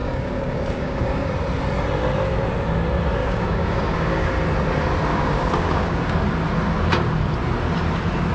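Steady traffic rumble with a vehicle going past, and a single sharp click about seven seconds in.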